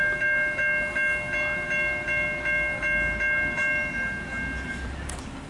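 Railroad grade crossing bell ringing in an even beat of about three dings a second, then fading out and stopping about four and a half seconds in.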